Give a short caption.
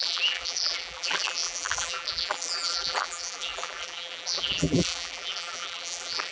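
Woodland birds singing and chirping.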